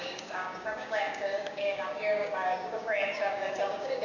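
A person's voice over a hall sound system, making a string of short, high-pitched vocal sounds.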